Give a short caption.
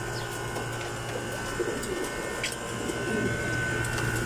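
Racing pigeons cooing in their wire loft cages.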